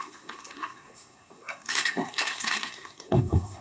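A man drinking from a plastic water bottle: a few quiet gulps and the water moving in the bottle, then a sudden louder bump near the end.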